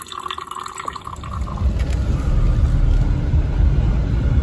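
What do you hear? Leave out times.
Jeep Wrangler Unlimited driving on a snow-covered road, heard from inside the cabin.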